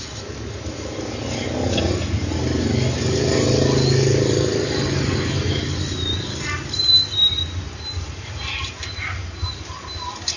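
Road traffic passing the roadside cart: a low vehicle rumble that builds to its loudest about three and a half to four and a half seconds in, then fades back to a steady background hum.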